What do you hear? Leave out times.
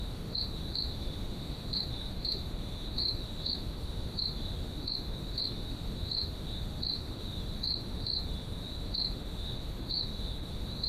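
Night insects, crickets, calling.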